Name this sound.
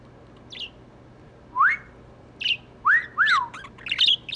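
budgerigar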